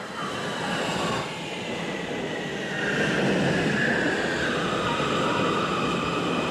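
Munich U-Bahn Class C electric metro train arriving in an underground station, running along the platform and slowing. Its wheels rumble, louder from about three seconds in as the cars pass close by, and its electric traction drive whines in several tones that slowly fall in pitch as it brakes. A brief sharp noise sounds at the very start.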